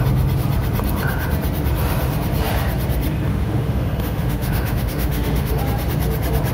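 A small hand file rasping in rapid strokes on a small plastic part, rounding it into a half ball joint for an action figure. There is a short lull a little past the middle.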